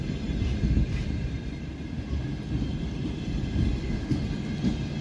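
Russian Railways passenger coaches rolling slowly past as the train pulls in: a low rumble of wheels on rail, broken by irregular knocks and clunks.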